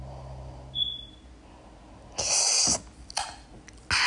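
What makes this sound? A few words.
breath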